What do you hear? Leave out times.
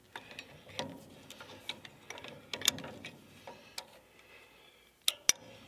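Irregular metallic clicks and clinks of an adjustable wrench and a hammer working a rusted nut on a vintage cement mixer's locking handle.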